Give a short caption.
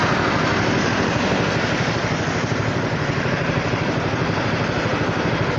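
A 2018 Honda Forza 300 scooter's single-cylinder engine idling steadily through an aftermarket exhaust fitted with a baffle insert, which gives it a quiet note, with surrounding traffic running.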